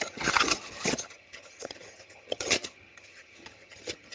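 Thin cardboard packaging rustling and scraping in a few short bursts as a perfume bottle is slid out of its folded card insert. The loudest scrape comes about two and a half seconds in.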